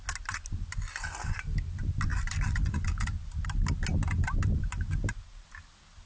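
Metal spoon clinking and scraping against a metal bowl while stirring yogurt, a quick irregular run of ticks that stops about five seconds in.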